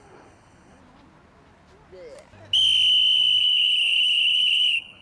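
A single loud whistle blast on one steady high note, held for about two seconds, starting about two and a half seconds in.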